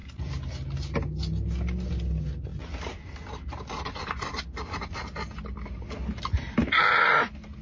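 A low, wavering hum for about two seconds, then light clicks and rustles of eating and handling food packaging. About seven seconds in comes a loud half-second slurp of a straw drawing the last of a juice box.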